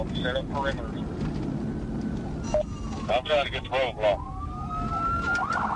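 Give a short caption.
Police car sirens sounding during a pursuit.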